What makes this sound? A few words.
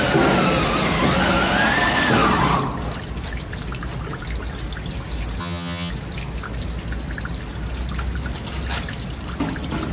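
water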